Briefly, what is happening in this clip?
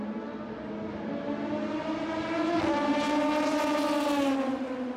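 Endurance race cars passing at speed one after another, loud each time a car goes by. Each engine note falls in pitch as the car passes, with steps of gear changes between passes.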